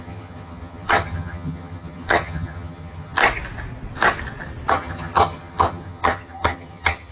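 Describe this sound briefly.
One person's slow clap.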